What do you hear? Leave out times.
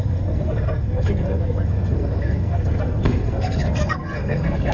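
Steady low engine rumble heard from on board a moving bus in city traffic, with people talking indistinctly over it.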